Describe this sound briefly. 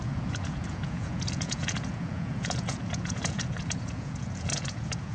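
Scattered sharp clicks and clinks as a cast net's sinkers and the beach cobbles knock together while the net is worked by hand to free tilapia. Under them runs a steady low rumble of wind on the microphone.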